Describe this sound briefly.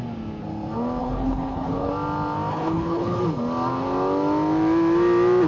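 Porsche 718 Cayman GT4 RS's 4.0-litre naturally aspirated flat-six, loud inside the cabin. The revs fall.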